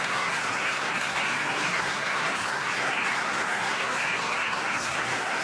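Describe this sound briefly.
Concert audience applauding steadily in a hall.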